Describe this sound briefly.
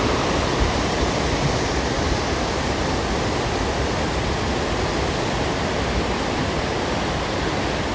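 Stillaguamish River water rushing over rocks and falls.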